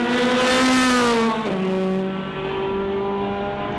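Ferrari 458 GT race car's V8 engine running hard. Its note falls gradually, drops abruptly in pitch about one and a half seconds in, then holds steady at the lower pitch.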